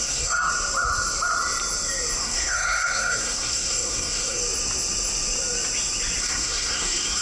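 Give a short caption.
Male magnificent riflebird, a bird of paradise, calling.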